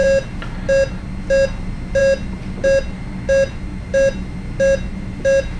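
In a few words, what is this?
alarm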